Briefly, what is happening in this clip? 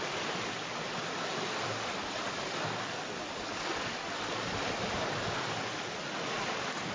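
Steady rushing and splashing of water as swimmers churn the pool close by.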